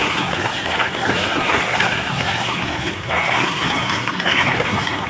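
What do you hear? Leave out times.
Shallow water sloshing and splashing around legs wading through it.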